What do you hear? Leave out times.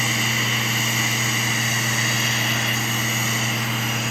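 Carlisle CC glassworking bench torch running its big flame against a block of cedar, a steady hissing rush.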